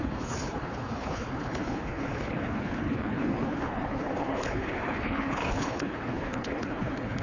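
Steady background rumble and hiss with a low hum, and a few sharp clicks and knocks from a phone being handled over the last few seconds, the loudest about five and a half seconds in.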